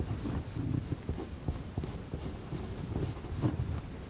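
Coloured pencil scratching on drawing paper in short, irregular strokes as hair is worked in.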